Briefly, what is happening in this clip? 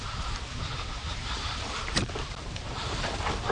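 Cube Stereo 120 Pro electric mountain bike riding fast down a dirt forest trail: wind buffets the microphone with a heavy rumble over the noise of the tyres on dirt and leaves. Scattered knocks and rattles come as the bike hits bumps.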